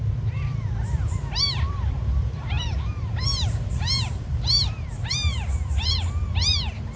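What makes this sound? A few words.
kitten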